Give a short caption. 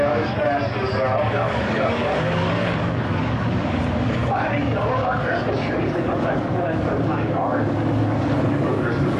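A field of IMCA Modified race cars' V8 engines running at slow pace speed around a dirt oval as the cars line up for a double-file restart: a steady, many-engined drone.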